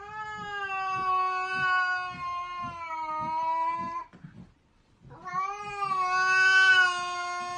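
A cat yowling at another cat: two long, drawn-out calls at a nearly steady pitch, the second beginning about four and a half seconds in. It is a defensive threat yowl, with the cat's ears flattened back.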